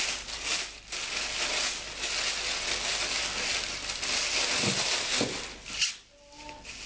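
Plastic packaging crinkling and rustling as a small parcel is opened by hand, with a few light knocks near the end as the rustling dies down.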